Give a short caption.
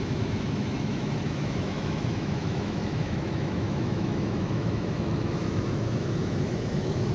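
Diesel engine of a railway locomotive running steadily at full notch, a loud deep drone with hiss above it.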